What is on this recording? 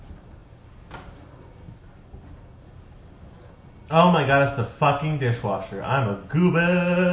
Sound effects > Other
Sound Problem Solved
Pay no mind to the bad sound tech, it mostly just had good comedic timing and I wanted to share.
Blooper, Misery